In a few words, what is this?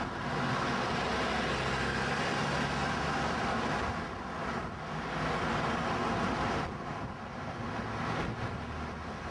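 siren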